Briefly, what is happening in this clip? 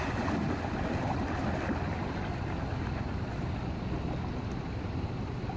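A person wading quickly through deep river water.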